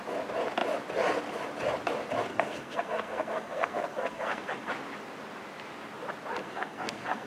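Paintbrush scrubbing and dabbing acrylic paint onto stretched canvas: soft, irregular scratchy strokes that thin out about five and a half seconds in and pick up again near the end.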